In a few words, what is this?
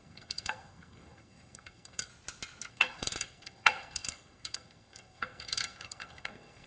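ratchet wrench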